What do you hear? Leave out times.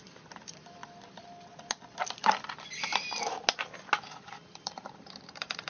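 Sharp clicks and taps of hand tools on an amplifier circuit board during desoldering.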